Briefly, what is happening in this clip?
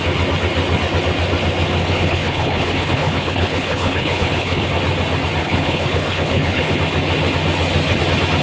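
Large band sawmill running steadily, its blade sawing lengthwise through a big trembesi (rain tree) log.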